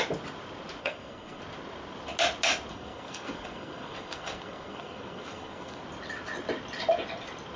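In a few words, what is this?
bottle cap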